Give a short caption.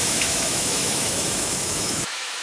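Hot oil sizzling as a breaded corn dog deep-fries in a small pot.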